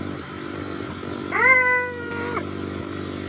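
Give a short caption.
Small outboard motor running at a steady speed.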